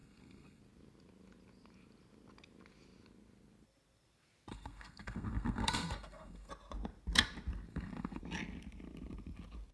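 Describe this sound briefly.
Ring-pull lid of a tin can being pried up and peeled back: a rough, grating rasp broken by sharp metallic clicks.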